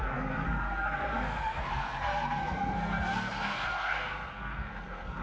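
Chevrolet Camaro SS drifting: tyres squealing steadily while the V8 engine runs underneath, its pitch rising and falling with the throttle.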